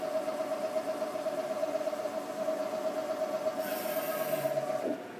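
Haas CNC vertical mill's spindle running with a steady whine while the tool traces above the part without cutting. Shortly before the end a brief high hiss sounds, and then the whine stops abruptly as the spindle shuts off at the end of the program.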